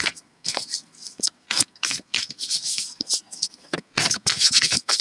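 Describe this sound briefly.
An Osho Zen Tarot deck being shuffled by hand.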